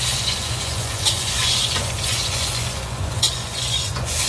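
Chicken pieces sizzling in very hot oil in a steel wok during the second, high-heat fry. A couple of sharp clinks come from the slotted ladle against the wok as the pieces are scooped out.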